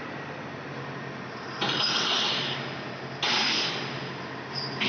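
Large coil-handling forklift's engine running steadily, with three sudden hissing rushes about a second and a half apart, each fading away over about a second.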